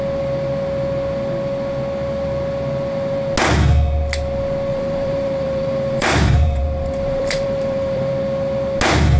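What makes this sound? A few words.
revolver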